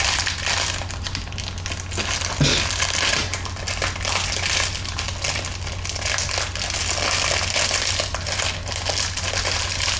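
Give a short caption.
Small plastic packet crinkling and crackling as it is handled and opened by hand to get at a pair of earrings: a continuous run of fine, irregular crackles.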